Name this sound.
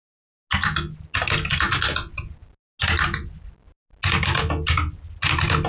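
computer keyboard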